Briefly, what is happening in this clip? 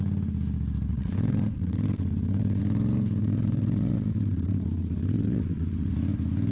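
ATV engine revving as the quad churns through a mud hole with its tyres spinning in the mud.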